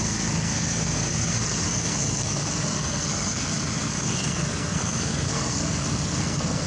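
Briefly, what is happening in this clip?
Steady outdoor ambient noise: a constant high hiss over a low rumble.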